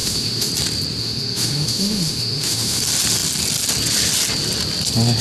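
Steady high-pitched drone of insects in the forest, with a sharp click right at the start and a few soft rustles.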